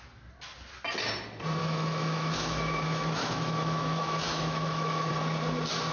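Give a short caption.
MIG welder tack-welding a square steel tube frame.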